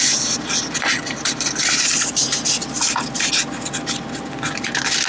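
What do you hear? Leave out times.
Paper rustling as book pages are turned and rubbed apart by hand, with a few light snaps of paper.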